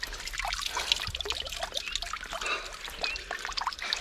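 Water dripping and trickling off a large wels catfish held up out of the river, with many small, irregular splashes as the fish and the wader-clad angler shift in the water.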